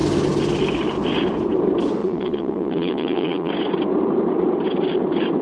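Steady rushing rumble of airflow and motor, picked up by a camera riding on an RC model airplane in flight.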